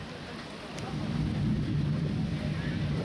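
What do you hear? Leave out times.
Thunderstorm: rolling thunder rumbling low and continuously over the hiss of heavy rain.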